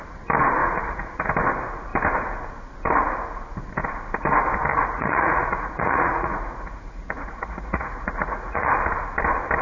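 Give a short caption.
Small campfire burning in a metal mesh fire basket, faintly crackling with frequent irregular sharp pops.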